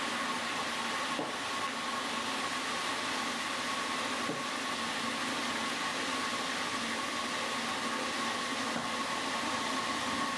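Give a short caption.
Whole mantis shrimp deep-frying in a wok of hot oil.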